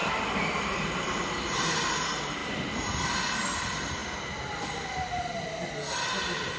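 Nagoya Meijo Line subway train pulling into an underground station and braking to a stop, its whine falling in pitch as it slows over the rumble of wheels on rail. The noise eases off near the end as the train comes to a halt.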